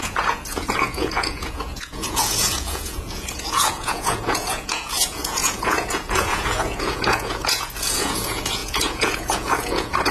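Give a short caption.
Close-miked eating: instant noodles slurped and chewed, with many small clicks and clacks of chopsticks and a spoon against the dishes.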